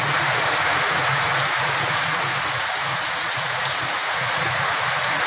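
Steady sizzle of an onion, green chilli and scrambled egg masala frying in oil in a steel kadai.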